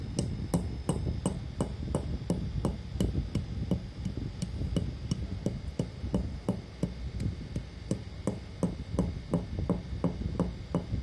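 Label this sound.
clay crushing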